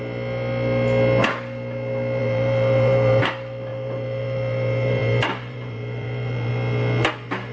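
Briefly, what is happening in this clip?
Electric hydraulic pump motor of a car lift running steadily while it raises the car.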